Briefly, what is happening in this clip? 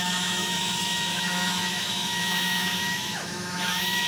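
Random orbital sanders and other workshop machinery running steadily on wood panels: a high whine over hiss.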